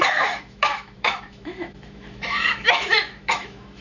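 A young woman's pained reaction to hot sauce burning her lips: short breathy hisses and sharp breaths, cough-like bursts, and strained wordless vocal sounds.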